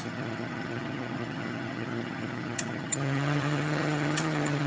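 Suzuki SX4 radiator cooling fan humming steadily at low speed, with several sharp relay clicks. About three seconds in, the fan steps up to high speed and its hum rises in pitch, then falls back right at the end. The ECM's fan relays are switching the fan between its two speeds as the simulated coolant temperature is toggled.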